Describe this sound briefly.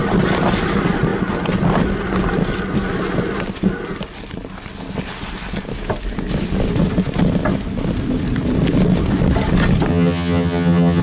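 Lectric Xpeak fat-tyre electric bike being ridden along a trail: tyre noise and rattling over the rough ground, with wind buffeting the microphone.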